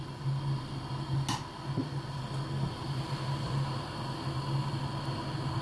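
Homemade aluminum bottle alcohol stove burning steadily under a pot of water nearing the boil: an uneven low rumble with a faint hiss. One sharp click comes about one and a half seconds in.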